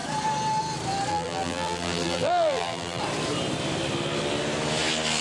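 Motorcycle engine running at walking pace, its low hum steady and its note climbing gently over the last couple of seconds, with people calling and one sharp shout just before the middle.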